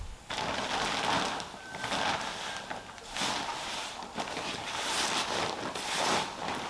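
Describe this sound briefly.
Dry corn husks and a plastic bag being handled, rustling and crinkling in irregular bursts.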